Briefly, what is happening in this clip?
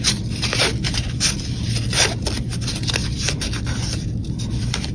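A strip of colored paper rustling and crinkling as it is rolled tightly around a pencil, with scattered small clicks and taps.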